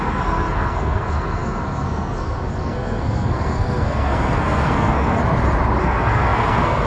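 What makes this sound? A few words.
drone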